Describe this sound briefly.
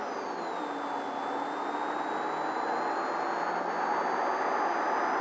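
Road and engine noise inside a moving police patrol car's cabin: a steady rush that grows slowly louder.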